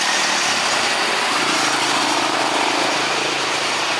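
Airbus A320 jet engines running steadily at taxi power, a broad, even rush. Partway through, a nearby truck's engine hum swells over it for a second or two.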